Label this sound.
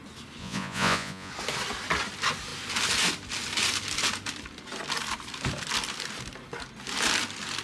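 tissue paper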